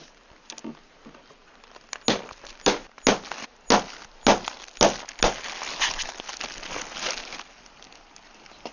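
Plastic strapping bands around a baled bundle of clothes being cut, a quick series of about seven sharp snaps, followed by the crinkle of the plastic wrap being pulled loose.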